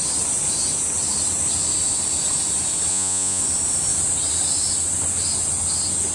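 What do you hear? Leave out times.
Cicadas calling in summer trees: a steady high-pitched shrill.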